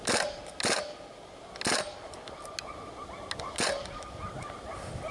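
WE gas-blowback M16A1 airsoft rifle firing four single shots, each a short sharp report, at uneven intervals: two close together, a third about a second later and the last about two seconds after that.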